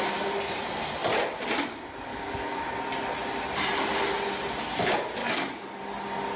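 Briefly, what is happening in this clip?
Automatic seam welding machine running.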